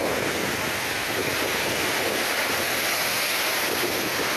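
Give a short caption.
Heavy Mediterranean surf in storm swell.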